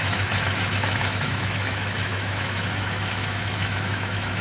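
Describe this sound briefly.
Stir-fried cabbage, snow peas, carrots and pork sizzling and simmering in the water the vegetables have released, in a large pan as they are tossed. A steady low hum runs underneath.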